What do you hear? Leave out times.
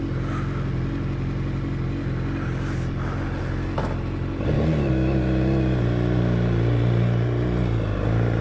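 BMW S1000R inline-four engine idling steadily.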